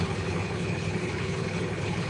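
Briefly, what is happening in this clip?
Bus's diesel engine idling steadily, heard from inside the driver's cab with the bus at a standstill.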